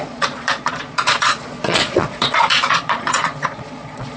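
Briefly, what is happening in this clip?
Irregular runs of quick metallic clicks and clinks as a small hand tool works the nuts on the underside flange of an electric water heater, loosening them.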